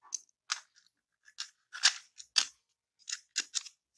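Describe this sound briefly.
Hard plastic screwdriver case and its screwdrivers being handled: irregular clicks, taps and crackles.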